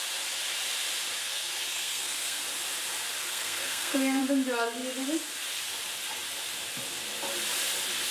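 Hot mustard oil and fried ground spices sizzling and hissing loudly and steadily in a karahi as water is poured into the pan from a cup, throwing up steam.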